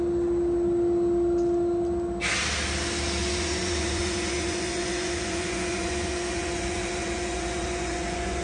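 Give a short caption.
Cosma Typ 400 sanding and structuring machine running, its motors humming steadily.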